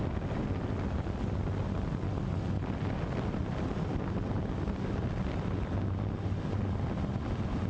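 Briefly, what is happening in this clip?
Vibratory pile-driving rig running with a steady low hum, wind buffeting the microphone.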